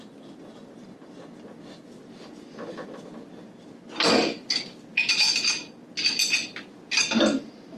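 Threaded metal pipe fittings and a ball valve clinking and knocking together as sprinkler valve trim is handled and screwed into place. It is quiet at first, then from about halfway a run of sharp metallic clanks with a short ring after each.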